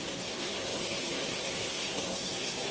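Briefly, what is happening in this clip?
Model trains running on a Märklin layout, a steady rolling rumble of wheels on track, over the even hubbub of a busy exhibition hall.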